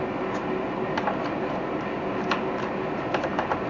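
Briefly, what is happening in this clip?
Scattered light clicks and taps of hard plastic toy parts being handled as the toy boat's engine cover is fitted back into place, about ten in all, over a steady room hiss.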